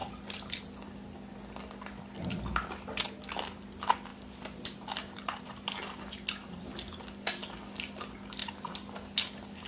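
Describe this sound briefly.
Close-miked eating sounds of two people eating rice and chicken curry by hand: chewing, biting and lip-smacking, with many short wet mouth clicks and smacks over a steady low hum.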